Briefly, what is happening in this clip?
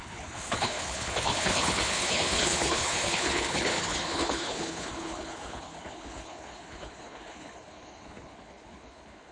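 Izu Kyuko electric train passing close by, wheels clicking over the rail joints under a steady motor hum.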